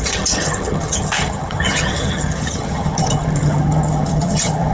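Dry, papery garlic skin crackling as cloves are broken off a bulb by hand: a few sharp, crisp clicks and rustles, the loudest about one and a half seconds in.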